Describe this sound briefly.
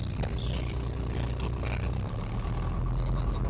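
City bus engine running close by, a steady low rumble.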